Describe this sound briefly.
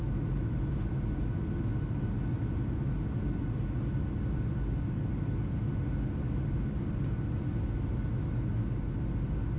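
Boeing 757 cabin noise in flight shortly after takeoff, heard from a window seat by the engine: a steady, deep engine-and-airflow drone with a few faint steady whining tones above it.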